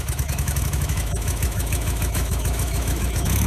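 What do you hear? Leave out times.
A couple of knocks.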